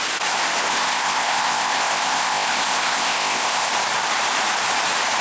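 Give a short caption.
Fast-flowing river running over rocks: a steady rush of water, its level shifting slightly a few times.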